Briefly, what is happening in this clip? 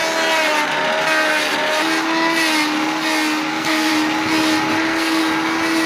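Hammer-mill shredder running at speed with a steady high whine.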